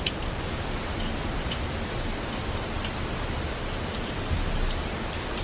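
Scattered small plastic clicks and ticks, some in quick pairs, as the jointed parts of a Transformers Sea Attack Ravage action figure are folded and snapped into place during its transformation. A steady hiss lies under them.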